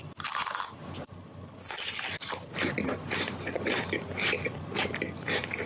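Close-miked biting and crunching of a KitKat Milk Tea wafer bar, then chewing it with many crisp crackles.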